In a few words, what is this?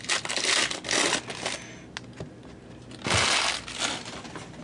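foil wrapper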